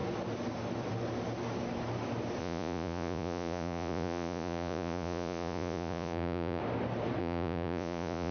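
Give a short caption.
Gravity-feed paint spray gun hissing steadily as it sprays a car bumper, over a steady low mechanical drone.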